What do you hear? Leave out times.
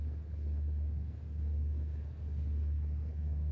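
Loud, steady low rumble of a boat's engine on open water, mixed with wind buffeting the microphone.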